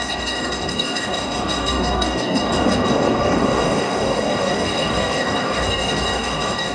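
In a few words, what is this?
level crossing bell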